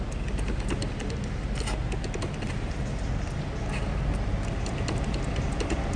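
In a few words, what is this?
motor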